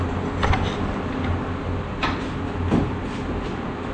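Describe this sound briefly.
Several short knocks and clanks of a coil spring and shock parts being handled and fitted, over a steady low hum.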